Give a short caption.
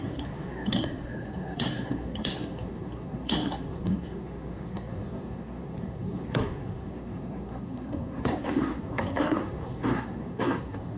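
Close-up crunchy chewing of yangnyeom fried chicken.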